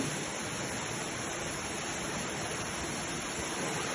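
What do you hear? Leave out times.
Heavy rain pouring down steadily in a violent summer thunderstorm, with a few sharp taps scattered through.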